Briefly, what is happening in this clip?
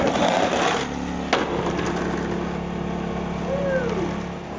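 Skateboard wheels rolling on concrete.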